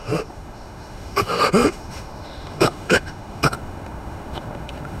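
A man coughing and straining for breath: a short vocal sound at the start, a longer strained one with a wavering pitch about one and a half seconds in, then three short sharp coughs in quick succession around the middle.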